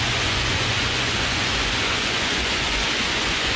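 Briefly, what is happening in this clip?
Water pouring over a low concrete dam spillway into the pool below: a steady, even rushing.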